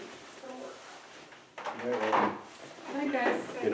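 Indistinct talk from people in a meeting room, quiet at first, with a louder burst of voice about two seconds in.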